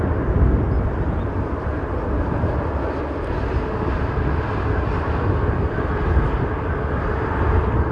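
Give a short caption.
Airbus A380-841's Rolls-Royce Trent 970 jet engines running at low taxi thrust.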